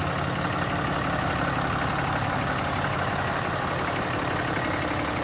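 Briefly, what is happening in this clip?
A Dodge Ram 2500's 6.7L Cummins inline-six turbo diesel engine running steadily at idle.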